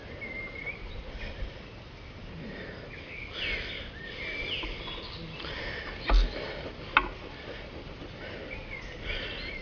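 Birds chirping outdoors, short curving calls repeated several times, with two sharp clicks less than a second apart a little past the middle.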